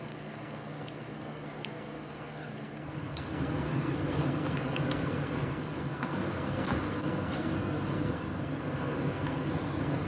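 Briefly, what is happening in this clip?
Onion pakodas deep-frying in hot oil: a steady sizzle with many scattered crackles and pops.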